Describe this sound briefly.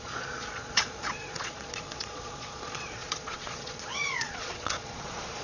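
A very young kitten's small wet clicks and smacks as it suckles at a milk bottle.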